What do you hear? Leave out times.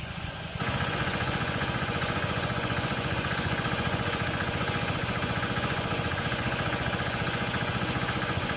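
Motorized high-pressure sprayer pump running steadily.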